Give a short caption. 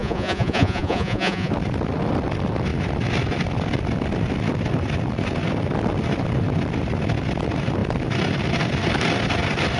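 Wind buffeting the microphone together with a mountainboard's pneumatic tyres rolling fast on asphalt: a steady rushing roar, with brief louder hissing surges now and then.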